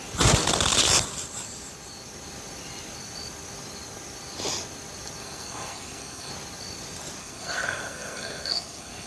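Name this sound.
insects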